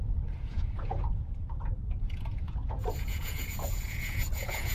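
Spinning reel's drag buzzing steadily from about three seconds in, as a hooked queenfish runs and pulls line off the reel, with a couple of brief breaks. Underneath is a low rumble of wind and water.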